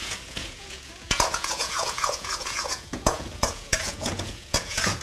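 Steel ladle stirring and scraping fried rice around a steel wok, with irregular sharp clinks as it strikes the pan, over a light sizzle from the high flame.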